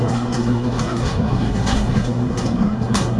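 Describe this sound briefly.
A steady low machine hum, with scattered light clicks and rustles from kittens playing among toys and bedding.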